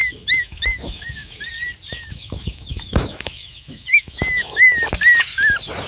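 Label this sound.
puppy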